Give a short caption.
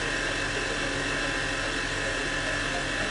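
Electric mixer motor running steadily at speed, beating the cheesecake filling or cream.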